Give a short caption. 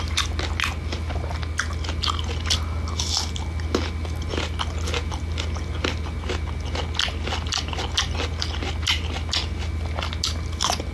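Close-up crunching and chewing of crisp unripe green mango slices: sharp, irregular crunches from bites and chews, over a steady low hum.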